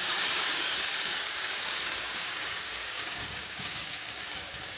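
Lionel O gauge toy trains running on a tinplate layout: a steady whirring rattle of electric motors and metal wheels on the three-rail track, easing off slightly near the end.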